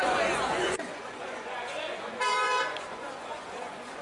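Crowd chatter and shouting that cuts off about a second in, then a single short car horn toot over quieter voices.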